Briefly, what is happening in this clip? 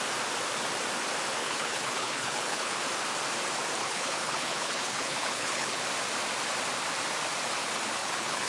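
Forest stream rushing and splashing over boulders in small cascades, a loud, steady rush of water.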